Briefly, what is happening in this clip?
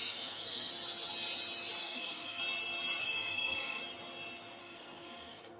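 Cordless drill spinning a 100-grit foam-backed sanding disc against the inside of a sycamore platter turning on a lathe: a loud, steady, high abrasive hiss.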